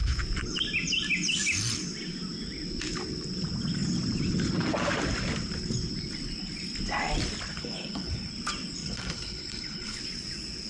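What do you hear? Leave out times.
Steady high-pitched drone of insects with occasional bird chirps over a quiet lakeside background.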